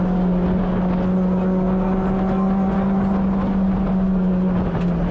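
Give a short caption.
Rally car engine running hard at high, fairly steady revs, heard from inside the cockpit over constant road and tyre noise.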